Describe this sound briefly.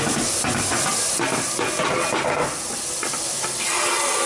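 Kitchen tap running hard into a stainless steel sink.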